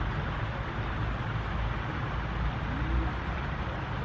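Steady outdoor background noise: an even hiss over a low rumble, with a faint short hum about three seconds in.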